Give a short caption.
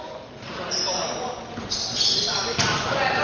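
Referee's whistle in a basketball game.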